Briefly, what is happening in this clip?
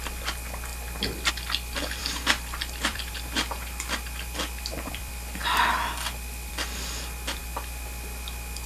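Close-up chewing of raw horse-meat yukhoe with julienned cucumber.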